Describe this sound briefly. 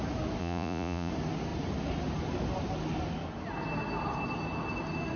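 Railway station noise: a steady rumble with crowd chatter.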